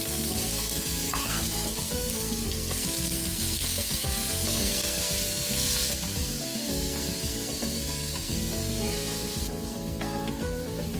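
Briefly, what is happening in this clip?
Chopped onion and ground beef sizzling in oil in a steel frying pan, stirred and scraped with cooking chopsticks and a wooden spatula.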